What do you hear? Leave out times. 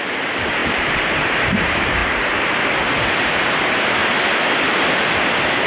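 Steady rushing roar of Manthokha Waterfall's falling water, an even hiss-like noise that holds at one level throughout.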